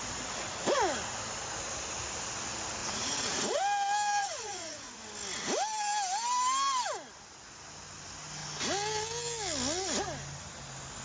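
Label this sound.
air cut-off tool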